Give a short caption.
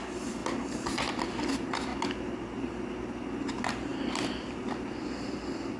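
Cardboard-and-plastic blister cards of Hot Wheels cars being handled and turned over: scattered light clicks, taps and crinkles in small clusters.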